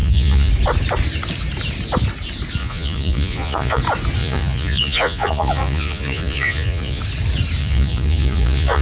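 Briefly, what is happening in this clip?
Chickens clucking in short, scattered calls while they forage, over a steady low rumble.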